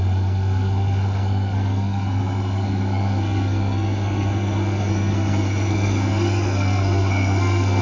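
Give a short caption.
Diesel engine of a LiuGong 4200 motor grader running steadily under load as the machine works over broken soil, a deep even drone.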